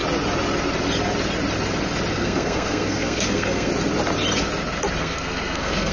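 A motorcycle's fuel tank cap being shut and locked with its key: a few sharp metallic clicks, over a steady low engine hum that grows a little louder near the end.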